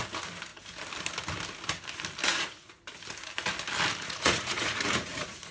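Plastic wrapping crinkling and rustling in irregular bursts, with small clicks, as a parcel holding a tent is unwrapped by hand.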